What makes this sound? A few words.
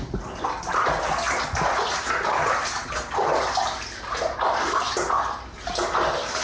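bathwater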